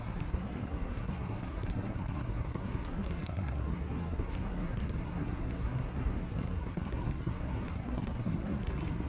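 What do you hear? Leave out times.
Steady road and engine noise of a car driving at speed, heard from inside the cabin.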